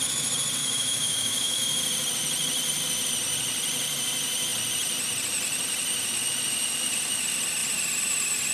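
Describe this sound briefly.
DeWalt 12V Xtreme screwdriver set to maximum speed, drilling holes in a wooden post with a long bit. Its motor and gears give a steady high whine that sags slightly in pitch under load.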